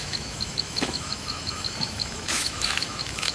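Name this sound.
insect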